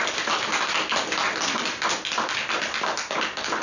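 A small group of people applauding, a steady run of many hand claps close together.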